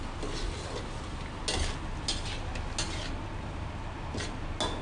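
A spatula scraping and knocking against a wok as deep-fried sea bass is stir-fried in Thai curry paste. There are about five separate strokes, the sharpest near the end, over a steady low rumble.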